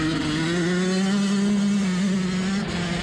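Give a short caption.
Yamaha YZ125 two-stroke dirt bike engine, heard from on the bike while riding.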